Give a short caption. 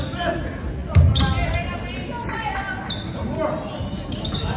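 Basketball being dribbled and bouncing on a hardwood gym floor during play, a run of short low thuds, with players' and spectators' voices in the gym.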